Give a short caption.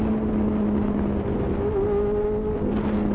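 CB400 motorcycle engine and exhaust running under way.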